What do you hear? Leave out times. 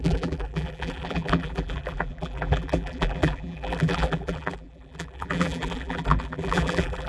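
Freshly caught mahi-mahi being handled in a boat's fish box: irregular knocks, thumps and slaps throughout.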